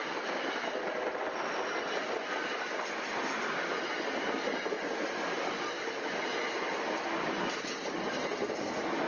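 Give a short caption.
New Jersey Transit commuter coaches passing at close range, their wheels running on the rails.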